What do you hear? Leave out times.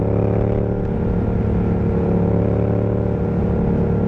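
Motorcycle engine heard from on the bike while cruising steadily on an open road.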